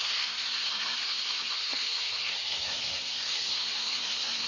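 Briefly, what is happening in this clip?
Onion paste poured into hot oil in a kadhai, sizzling hard.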